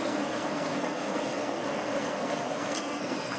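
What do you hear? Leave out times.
Machine-shop noise of steel being machined: a steady, noisy cutting sound with held high squealing tones over a lower hum, changing abruptly several times.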